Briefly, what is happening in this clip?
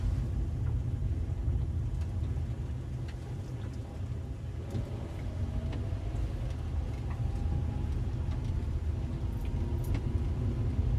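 Car engine and road noise heard from inside the car: a steady low rumble.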